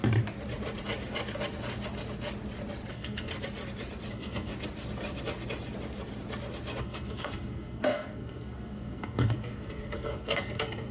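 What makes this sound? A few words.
sink tap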